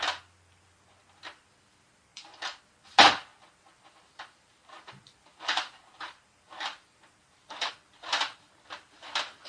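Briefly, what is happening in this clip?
Tools and small metal grinder parts knocking and clinking on a metal workbench top as the grinder is worked on by hand: about a dozen short, irregular knocks.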